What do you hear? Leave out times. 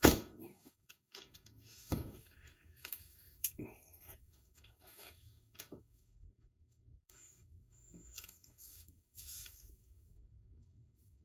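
Scattered knocks and clicks of a cordless drill and a steel Allen wrench being handled and set against a wooden workbench.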